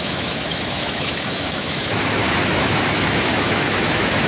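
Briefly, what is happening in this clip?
Water dripping and trickling off a rock ledge in a steady patter.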